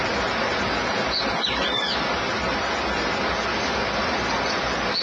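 A bird calls twice, the same short phrase of quick high pitch sweeps, about four seconds apart, over a steady hiss.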